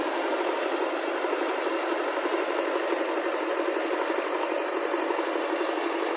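An engine running steadily with a fast, even mechanical rattle.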